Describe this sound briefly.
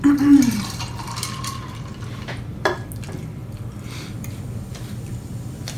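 Eating at a table: handling of burgers in crinkly paper wrappers and chewing, heard as scattered small clicks and knocks.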